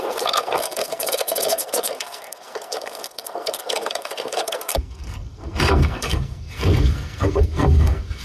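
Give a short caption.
Screw-type coil-spring compressor being wound down on a Lada 2107's rear coil spring.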